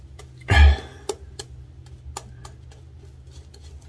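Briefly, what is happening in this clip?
Shaving brush swirling soap lather on a bearded face: faint scratchy clicks of the wet bristles against skin and stubble.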